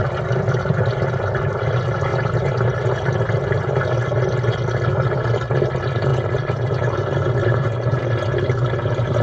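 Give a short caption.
Water rushing and sloshing in a washing machine drum, heard from inside the drum.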